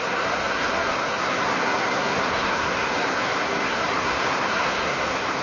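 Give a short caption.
Heavy summer downpour: a steady, dense hiss of rain pouring down.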